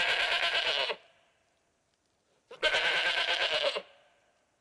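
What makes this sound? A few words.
goat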